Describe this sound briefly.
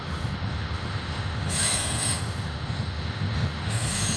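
BNSF intermodal freight train of trailers on flatcars rolling past, a steady rumble of wheels on rail.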